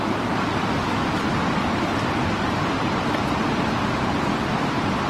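Steady, even rushing noise with a few faint clicks.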